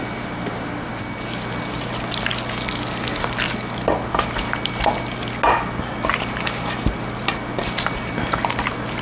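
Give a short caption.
Hands squishing and turning raw pork ribs in a sticky soy-and-honey marinade in a stainless steel bowl: wet squelches with scattered light clicks.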